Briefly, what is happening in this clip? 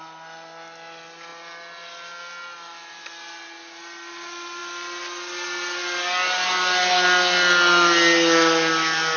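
Model airplane's O.S. GT15 single-cylinder two-stroke gas engine with a 14x8 wooden propeller buzzing past in flight.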